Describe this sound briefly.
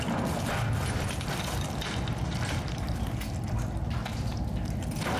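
Loud, dense crunching, scraping and knocking of someone scrambling through a cramped, debris-strewn passage.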